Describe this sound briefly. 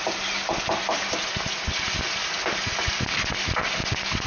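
Softened tomato masala sizzling gently in oil in a wok, while a spatula scrapes and taps against the pan in scattered strokes.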